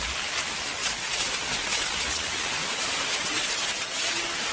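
Kingtech 160 model jet turbine engine running in a radio-controlled F-18, a loud, steady, even rushing noise with no clear pitch.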